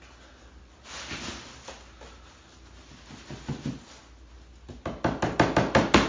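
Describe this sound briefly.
Hands patting and knocking on the bottom of an upturned beehive-lid mold to loosen the aircrete casting inside.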